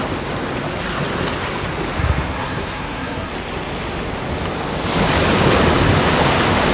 Whitby, UK - Rising tide ...
Incoming tide ... open lavaliers on t bar fastened to fishing landing net pole ...